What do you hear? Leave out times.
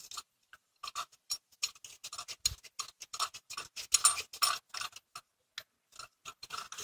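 Ratchet wrench clicking in short irregular spells as a bolt is worked.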